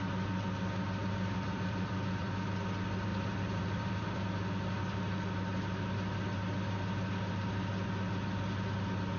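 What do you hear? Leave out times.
International 1086 tractor's six-cylinder diesel engine running steadily, driving a New Idea 486 round baler through its PTO shaft while the baler ties the bale with twine. A constant drone with a faint steady high whine, no change in speed.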